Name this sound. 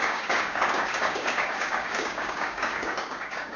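applause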